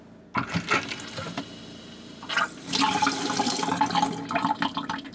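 Water running from a single-lever mixer tap, turned on by hand at the bare stem of its newly fitted cartridge: a few irregular spurts at first, a short lull, then a fuller run of a couple of seconds that stops shortly before the end. The tap is being turned back on to check that the new cartridge seals.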